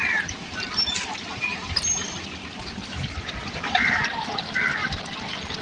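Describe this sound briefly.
Large pot of mutton curry simmering over a wood fire, a soft, steady liquid bubbling with small scattered clicks.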